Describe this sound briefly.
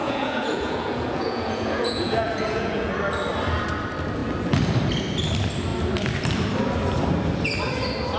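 Futsal ball being kicked and bouncing on a wooden gym floor, with overlapping indistinct voices of players and onlookers, all echoing in a large hall.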